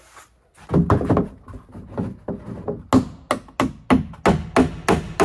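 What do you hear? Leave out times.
A cordless circular saw cuts corrugated Ondura roofing in two short passes.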